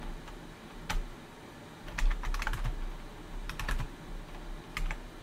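Computer keyboard being typed on: short clusters of key clicks spaced a second or so apart, over a faint low hum.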